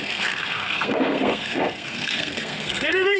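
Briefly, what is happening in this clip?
Busy shop noise with indistinct voices and a few light clicks of plastic toy track and a toy car being handled.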